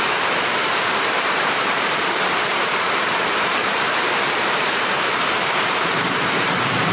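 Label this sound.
rain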